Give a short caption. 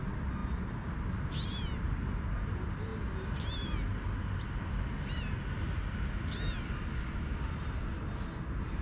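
Kitten mewing over and over in short, high-pitched calls that rise and fall, about a dozen in all, begging its mother cat to let it nurse.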